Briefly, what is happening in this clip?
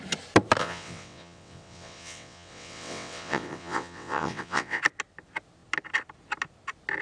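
A hand ratchet with a socket clicking in repeated quick runs as it tightens down a plastic fuse box, with knocks and rattles from the box being pushed into its mount.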